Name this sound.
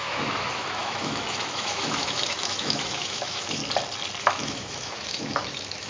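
frying food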